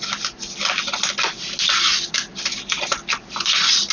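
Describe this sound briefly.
Trading cards being handled and slipped into soft plastic penny sleeves and rigid plastic top loaders: many short, irregular plastic rustles, crinkles and clicks.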